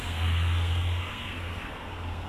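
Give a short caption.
City street traffic: cars passing close by, each swelling and fading.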